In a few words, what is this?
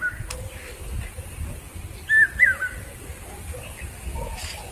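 bird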